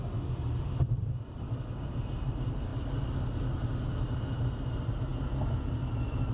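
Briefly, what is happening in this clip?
Steady low rumble of road and engine noise inside a moving car at freeway speed.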